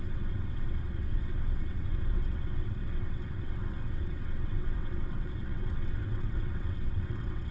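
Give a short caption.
Cirrus SR20's piston engine and propeller heard from inside the cabin, running steadily at low power while taxiing.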